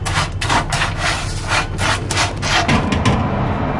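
A spatula scraping and stirring a loose mix of oats, nuts and seeds on a paper-lined baking tray, in quick scraping strokes about four a second. About three seconds in the strokes stop and only a quieter rustle is left.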